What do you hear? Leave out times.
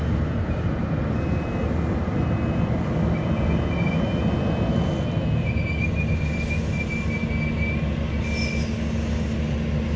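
Level-crossing warning bells ringing in an even two-tone alternation as a train approaches, its rumble growing louder.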